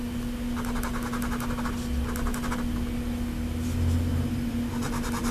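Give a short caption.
Faber-Castell sepia ink pen scratching across sketchbook paper in a series of short strokes, drawing and shading lines. A steady low hum runs underneath.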